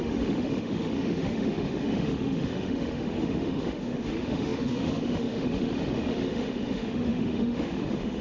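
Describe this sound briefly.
An SNCF Intercités train of Corail passenger coaches rolling past along the platform: a loud, steady rumble of steel wheels on the rails, with faint irregular knocks.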